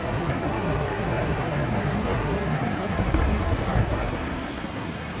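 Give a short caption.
Ocean surf breaking and washing, with wind blowing across the microphone.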